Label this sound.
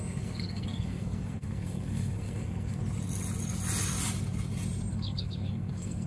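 electrical hum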